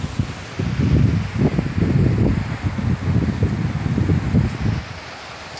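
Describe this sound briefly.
Steady hiss of rain.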